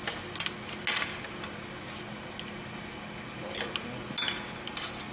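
Metal hand tools clicking and clinking against metal fittings as a wrench is worked on a fastener: a few sharp clicks, the loudest about a second in and near four and a half seconds, the last with a brief metallic ring.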